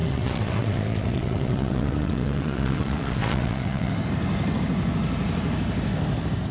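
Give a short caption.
Harley-Davidson V-twin motorcycle engine running under way, loud and low, its pitch slowly rising and falling with the throttle.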